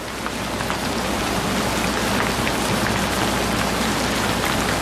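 Steady rainfall with scattered individual drops ticking, fading in over the first couple of seconds.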